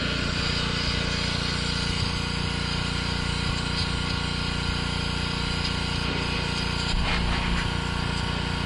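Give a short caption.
Troy-Bilt gas pressure washer running steadily, with the hiss of its water jet spraying.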